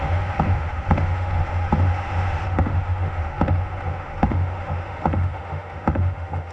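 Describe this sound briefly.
Heavy rain hitting the microphone as a dense, irregular crackle of drops.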